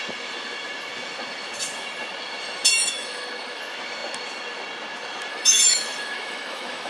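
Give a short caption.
Virgin Trains Class 390 Pendolino electric train moving slowly through the station over a steady rumble, its wheels squealing in a series of short, high-pitched squeals.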